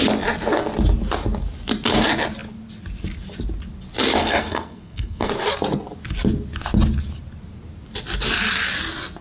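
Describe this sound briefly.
Banana peels being pulled apart and torn open by hand in a series of short tearing strips, one of them longer. There are a few short knocks of fruit or a knife on a plastic cutting board.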